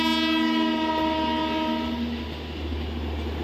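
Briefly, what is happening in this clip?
Indian Railways locomotive sounding one long air-horn blast.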